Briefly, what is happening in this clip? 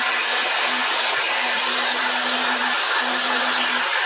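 Makita heat gun blowing steadily with a constant hum, heating old veneer so it can be scraped off.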